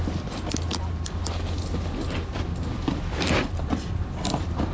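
Snowboard binding ratchet straps clicking in short sharp bursts as they are tightened, over a steady low hum.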